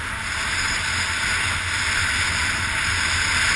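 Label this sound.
wind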